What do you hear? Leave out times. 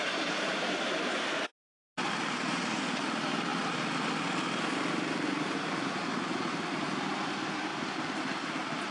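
Steady background noise of motor traffic.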